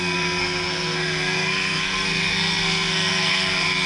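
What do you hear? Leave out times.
Arctic Cat snowmobile engine pulling away.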